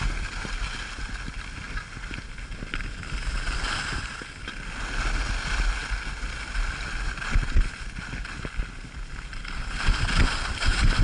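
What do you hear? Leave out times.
Skis sliding and scraping over packed snow with wind rushing past the action camera's microphone, rising and falling with the turns.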